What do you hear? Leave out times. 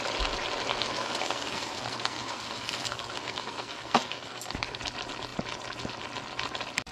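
A pot of pinakbet vegetables and chicken in shrimp-paste sauce sizzling on the stove, a steady hiss with small crackles.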